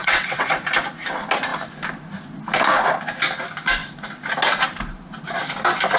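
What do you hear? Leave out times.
Hands working on the brittle plastic of a Dell Latitude CPi laptop's screen assembly, with a tiny screw and small parts being handled.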